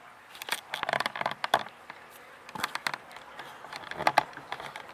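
Plastic drone remote controller with a clamp-on phone/tablet mount being handled and set down on a table: scattered clicks, taps and scrapes, with one sharper click about two and a half seconds in.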